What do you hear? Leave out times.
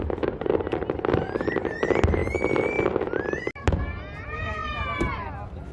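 Aerial fireworks shells bursting.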